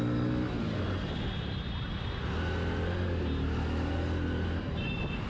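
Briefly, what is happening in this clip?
Hero Splendor Plus motorcycle's small single-cylinder four-stroke engine running while riding in dense traffic, with traffic noise around it.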